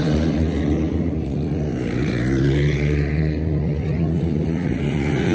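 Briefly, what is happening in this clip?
Several flat-track racing motorcycles running on a dirt oval. Their engines rev up and fall back as the riders go through the turn, and the sound swells and fades as bikes pass.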